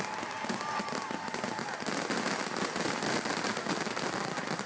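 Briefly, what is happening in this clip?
Dense fireworks barrage: many aerial shells bursting in rapid, overlapping succession, a continuous run of bangs and crackling.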